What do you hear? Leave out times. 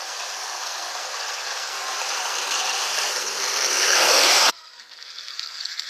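Homemade wooden carruzzuna cart rolling fast down an asphalt street on steel ball-bearing wheels: a loud, harsh rolling rumble that grows as it comes closer.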